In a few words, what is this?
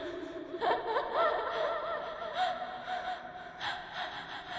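soundtrack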